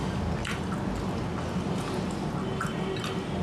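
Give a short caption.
Wet chewing and mouth smacks of someone eating rice and fish, a scatter of short clicks over a steady low hum.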